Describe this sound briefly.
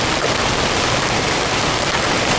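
Recorded rain ambience: steady rain falling, an even hiss dotted with the patter of single drops.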